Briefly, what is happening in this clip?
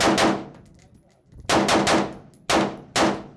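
Rapid semi-automatic fire from an AR-15-type carbine.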